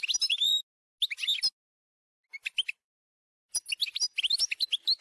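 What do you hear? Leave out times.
European goldfinch singing.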